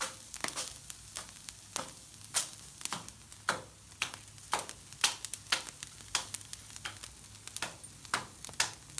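Fir branches burning in a campfire, crackling with sharp, irregular pops about twice a second.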